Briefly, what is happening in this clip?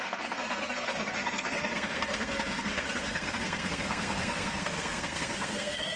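Bulleid Battle of Britain class steam locomotive 34067 Tangmere approaching with its train.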